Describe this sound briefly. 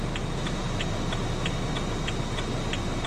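Car engine idling steadily, heard from inside the cabin.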